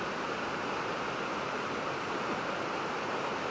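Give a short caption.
River water rushing in a steady, unbroken roar of white noise.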